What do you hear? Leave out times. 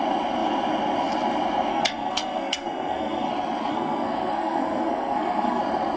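MAP gas torch burning steadily into a small mini forge while the iron reheats: an even rushing noise.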